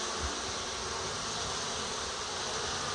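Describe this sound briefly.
Honeybees buzzing steadily at the entrance of a wooden hive as foragers fly in and out.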